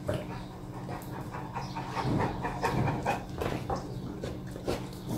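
A dog panting, faint and uneven.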